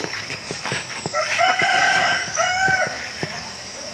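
A rooster crowing once, faintly, starting about one and a half seconds in and lasting nearly two seconds, with a short break before its last note.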